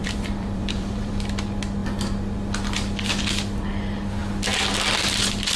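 Greaseproof baking paper rustling and crinkling as it is handled on a metal baking tray, with small light clicks and taps; the rustling grows louder near the end.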